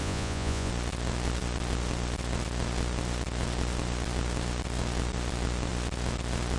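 Steady static hiss with a low electrical hum underneath, unchanging throughout.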